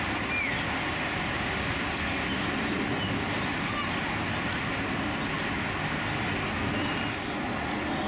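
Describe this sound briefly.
Steady outdoor background noise, an even rushing hum, with a few brief high bird chirps scattered through it.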